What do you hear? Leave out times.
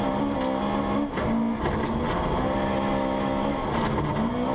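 Onboard sound inside a Toyota Corolla GT rally car driven flat out on a snowy stage: the engine revs hard, climbing and dropping again and again through gear changes and lifts, over steady tyre and road noise.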